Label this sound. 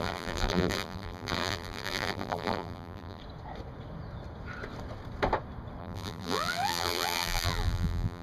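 air cutting tool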